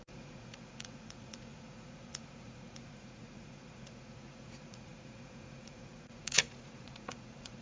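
Plastic snack pouch being handled: a dozen or so light crinkles and ticks, with one louder crinkle about two-thirds of the way through, over a steady low hum.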